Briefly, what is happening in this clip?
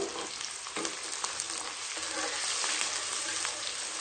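Hot cooking oil in a karahi giving off scattered light crackles.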